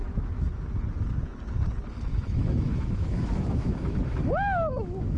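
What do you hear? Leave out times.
Wind rushing over the microphone and tyres rolling on dirt singletrack as a mountain bike is ridden fast, a loud steady rush.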